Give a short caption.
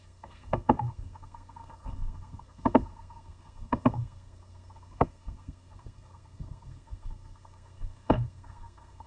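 About a dozen sharp, irregularly spaced clicks of a computer mouse as files are dragged between folders, over a steady low electrical hum.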